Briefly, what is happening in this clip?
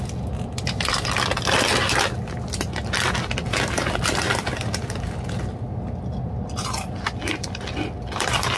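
Crunchy snack chips being bitten and chewed close to the microphone, in irregular crisp bursts.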